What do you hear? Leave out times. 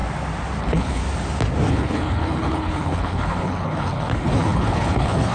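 Aerial fireworks shells bursting: about fifteen sharp booms at irregular intervals over a steady low rumble.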